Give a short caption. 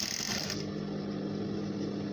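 Industrial sewing machine.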